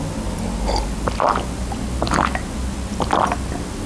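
A person drinking from a glass, swallowing in short gulps about once a second.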